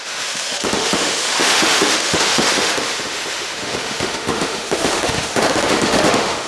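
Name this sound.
bangs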